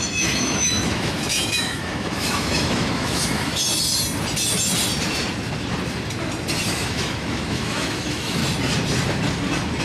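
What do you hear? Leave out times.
Intermodal freight train of trailer-carrying flatcars rolling past close by: a steady rumble of steel wheels on rail with clicking over the rail joints.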